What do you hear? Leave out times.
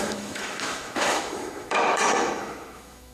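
A wooden batten knocking down on a steel screed rail bedded in loose dry levelling fill, to drive the rail lower to the laser height. There are a few sharp knocks.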